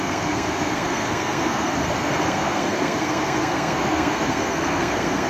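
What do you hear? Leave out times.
Ocean surf on a sandy beach: small waves breaking offshore and shallow water washing up the sand, a steady rushing noise with a low rumble underneath.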